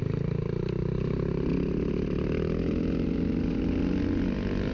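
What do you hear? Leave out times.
Motorcycle engine heard from on board as the bike is ridden, the revs rising and falling with the throttle, over steady road and wind noise.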